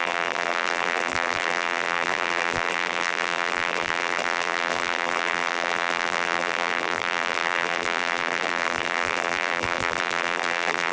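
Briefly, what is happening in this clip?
Audience applauding steadily in a concert hall after a wind band performance.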